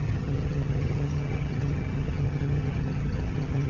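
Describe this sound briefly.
Motor vehicle engine running steadily, with a continuous low hum and road noise.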